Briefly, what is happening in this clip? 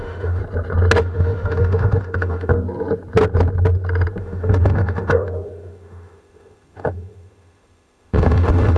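Steady rumble and rattle of a mountain bike being ridden over a rocky track, with scattered sharp knocks.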